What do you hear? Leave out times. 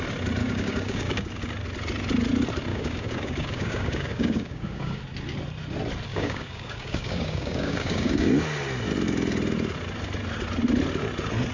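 Enduro dirt bike engine running at low trail speed, the throttle blipped up and down again and again.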